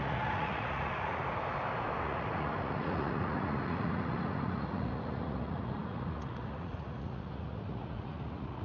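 Airbus A350 jet engines (Rolls-Royce Trent XWB) running on the runway as the airliner rolls past: a loud, dense rushing roar that slowly fades as the aircraft moves away.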